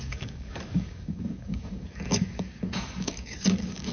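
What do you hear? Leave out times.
Masking tape being peeled off teak deck planks, pulling away from fresh black seam caulk.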